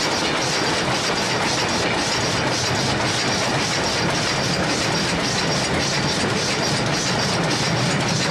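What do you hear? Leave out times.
Steam locomotive running along the track, heard close to its driving wheels and rods: a steady rumble and clatter of wheels on rails with rapid fine clicking throughout.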